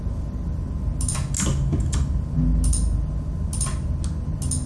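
Computer keyboard and mouse clicking: scattered, irregular clicks while software is being operated.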